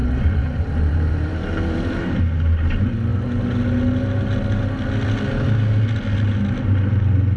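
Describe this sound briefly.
Joyner 1100 Sand Viper sand rail's 1.1-litre three-cylinder engine running under load on the dunes, heard close from onboard, its revs rising and falling with the throttle.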